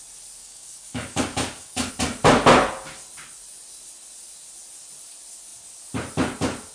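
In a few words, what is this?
hammer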